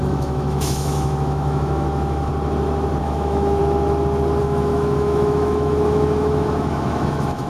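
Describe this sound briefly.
Interior sound of a 2011 New Flyer XD40 bus, its Cummins ISL9 diesel engine running steadily at highway speed with road noise.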